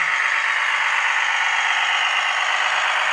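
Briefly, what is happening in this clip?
Radio-controlled 8x4 concrete mixer truck driving, its motor and drivetrain running steadily.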